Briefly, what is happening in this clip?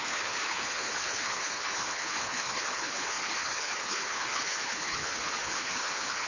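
Small waterfall pouring over rock into a shallow pool: a steady rush of falling water.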